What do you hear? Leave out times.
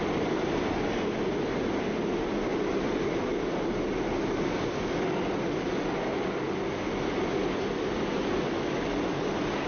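R179 subway car running on the rails, heard from inside the car: a steady, loud rumble of wheels and track.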